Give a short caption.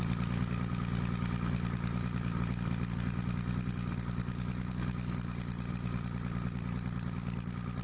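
Homemade 60 cc three-cylinder model ship's diesel engine running steadily.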